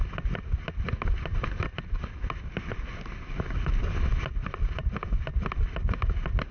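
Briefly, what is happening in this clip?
Wind rumble on a camera mounted on a dog's head, with dense rapid rustling and clicking from the mount and the dog's movement as he trots over a gravel trail.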